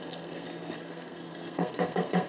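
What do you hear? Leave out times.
A spoon stirring and scraping jollof rice in a stainless steel pot.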